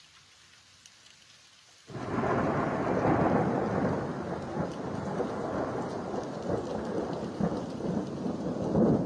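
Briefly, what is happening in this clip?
Thunder from a close lightning strike.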